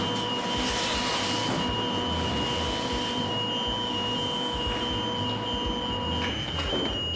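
Fire station turnout alarm sounding a steady high-pitched tone, with lower tones under it that stop about six and a half seconds in. A rushing noise runs through the first three or so seconds.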